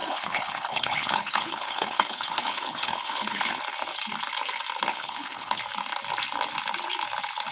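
Brewed coffee poured slowly from a pot in a steady stream through a fine wire-mesh strainer into a pitcher, a continuous liquid splashing.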